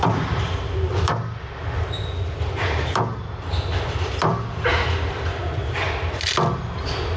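Squash rally: the ball is struck sharply by rackets and cracks off the walls, a hit about every one to two seconds, over a steady low hum of the hall.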